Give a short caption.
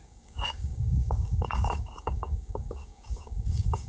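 Cored clay bricks being set down and shifted on a stone slab: a run of short, sharp knocks and clinks, with a low rumble coming and going underneath.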